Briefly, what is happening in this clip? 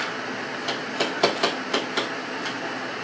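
Pen strokes of handwriting on a writing surface.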